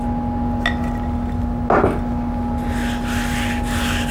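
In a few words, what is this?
hands rubbing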